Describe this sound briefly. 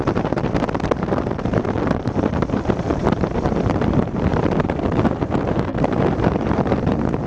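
Powered parachute's engine and propeller running steadily in flight, heard as an even multi-tone drone.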